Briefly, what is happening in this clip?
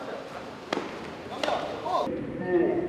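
Drawn-out shouted calls echoing in a large hall during taekwondo sparring.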